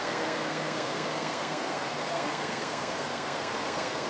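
Steady rushing and splashing of floodwater churned up by motorcycles and cars driving through a flooded street.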